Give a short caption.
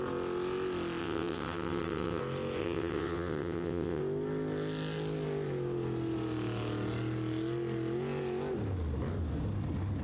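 A mega truck's big engine revving hard through a mud bog pit, its pitch wavering up and down as the tyres churn.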